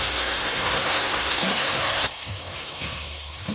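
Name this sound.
frying food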